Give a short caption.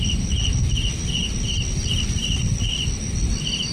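Night insects calling.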